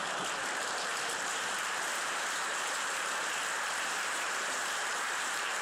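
A large audience applauding: dense, steady clapping that sets in just before and keeps an even level.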